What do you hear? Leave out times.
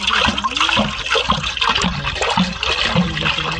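Water pouring in a steady stream from a plastic jug into an aluminium cooking pot, splashing and bubbling as it collects in the metal bottom.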